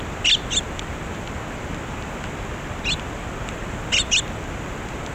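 Eurasian tree sparrows giving short, high chirps, about six in all and faint, with two quick pairs among them.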